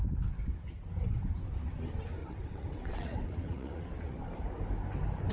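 Indistinct voices over a steady low rumble, recorded outdoors on a phone; the sound cuts off abruptly just before the end.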